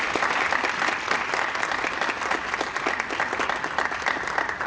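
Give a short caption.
Audience applauding.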